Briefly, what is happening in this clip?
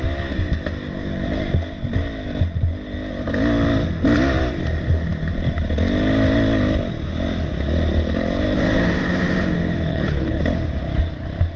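Race ATV (quad) engine revving up and down continually as it is ridden hard through tight wooded trail, pitch rising and falling with every burst of throttle, with clattering knocks from the machine over rough ground.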